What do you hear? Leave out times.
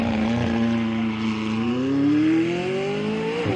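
McLaren twin-turbo V8 pulling away and accelerating.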